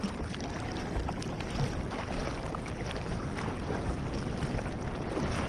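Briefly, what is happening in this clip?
Water splashing and sloshing against a bodyboard as it is paddled through choppy surf, heard from a head-mounted action camera just above the water, with wind buffeting the microphone.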